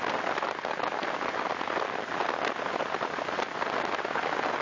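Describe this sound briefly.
Onboard sound of a Honda CB1300 motorcycle riding at road speed: a steady rush of wind over the microphone mixed with engine and road noise.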